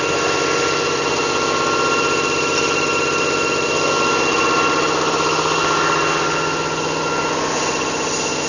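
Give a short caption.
Aerosol can filling line running: a steady machine hum with constant high whining tones, broken by a couple of short hisses.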